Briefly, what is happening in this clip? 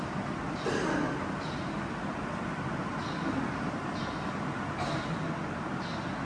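Steady room noise of a large dining hall, a low hum and hiss with faint soft clatter.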